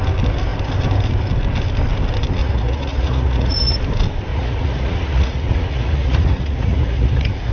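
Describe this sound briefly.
Wind buffeting the microphone, a steady low rumble, with scattered light knocks and rattles.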